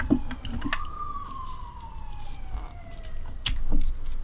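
A siren wailing in the distance, its pitch falling slowly twice, under light clicks and knocks of plastic and metal model parts being handled, with one sharper click near the end.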